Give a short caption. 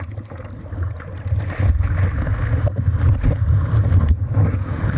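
Churning surf and rushing water heard on a GoPro Hero2 in its waterproof housing as it moves through breaking whitewater.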